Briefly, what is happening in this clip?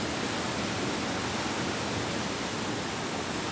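Ocean surf breaking in the shallows: a steady, even rush of white water.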